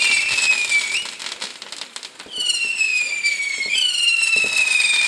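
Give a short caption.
Aerial fireworks going off.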